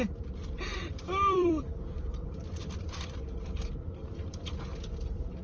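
Clear plastic bag crinkling and rustling in short irregular crackles as hands rummage through the seafood in it. A brief vocal sound comes about a second in, over a low steady hum.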